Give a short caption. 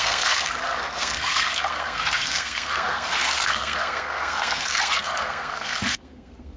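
Water pouring and splashing, steady apart from a brief break early in.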